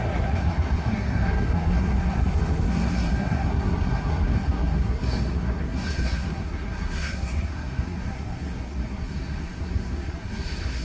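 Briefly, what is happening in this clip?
Norfolk Southern freight train.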